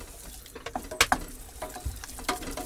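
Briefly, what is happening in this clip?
Wooden spoon scraping and knocking around a stainless steel saucepan, stirring a thick roux that is being cooked out before the milk goes in. The scrapes and light knocks come irregularly, some with a faint metallic ring.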